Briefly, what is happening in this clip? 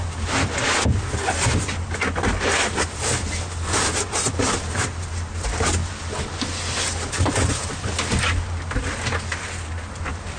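Cloth rustling and shuffling, with light irregular knocks, as a plaid blanket and a mat are spread and smoothed out on a wooden plank bunk. A steady low hum runs underneath.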